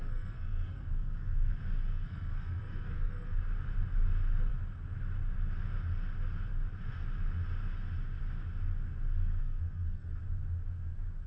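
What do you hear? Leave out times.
Car driving at low speed, heard from inside the car as a steady low rumble of engine and road.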